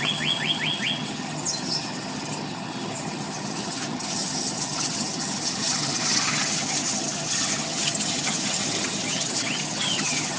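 Garden hose spraying water onto plants, a steady hiss that grows louder about three and a half seconds in. A songbird sings a quick run of repeated whistled notes at the start and again near the end.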